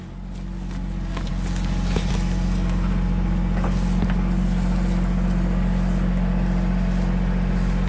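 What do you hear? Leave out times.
Mahindra 1626 compact tractor's three-cylinder diesel engine running steadily while working the backhoe, with a few faint knocks.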